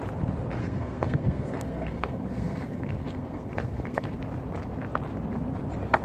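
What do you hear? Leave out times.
Footsteps of a person walking along a paved lane strewn with dry leaves.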